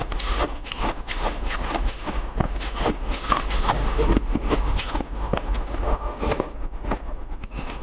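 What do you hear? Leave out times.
Close-miked eating of icy slush: a metal spoon scraping and clicking against a glass bowl, with chewing, crunching and slurping, in many short irregular clicks. A steady low hum runs underneath.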